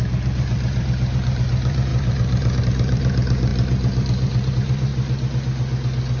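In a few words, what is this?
car engine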